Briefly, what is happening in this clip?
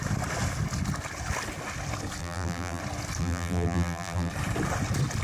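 Wind buffeting the microphone, with lapping water and the splashing of a swimmer's strokes. A low steady hum comes and goes underneath.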